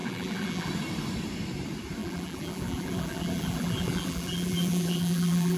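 Belgian electric multiple-unit passenger train close by: a rumble with a steady electrical hum that grows louder toward the end.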